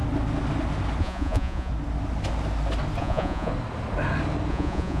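Lobster boat's engine running steadily underway, a loud low drone, with a few short knocks from the wooden traps being handled on deck.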